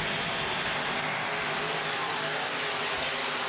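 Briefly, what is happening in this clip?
A field of B-Modified dirt-track race cars running at full throttle.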